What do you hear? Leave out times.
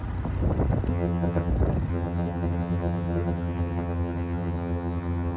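Quad bike (ATV) engine running while the bike drives across a grass paddock, a steady low drone.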